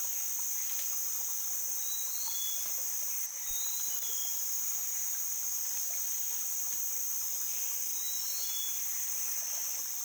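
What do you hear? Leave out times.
Tropical forest insects calling together in steady, high-pitched drones.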